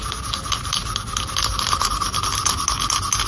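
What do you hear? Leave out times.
Extra-fine 0000 steel wool wet with WD-40 scrubbed hard over a rusty metal Pete Engelhart bell to clean it.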